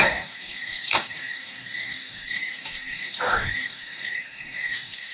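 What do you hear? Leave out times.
Night insects, crickets among them, chirping in a steady pulsing chorus of high tones.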